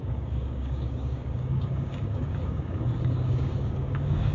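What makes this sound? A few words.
car engine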